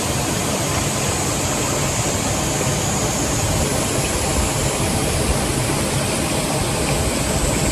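Mountain stream water running, a steady rushing noise; low wind rumble on the microphone starts near the end.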